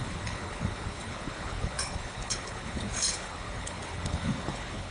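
A few faint scattered clicks, two sharper ones in the middle, over soft low knocks.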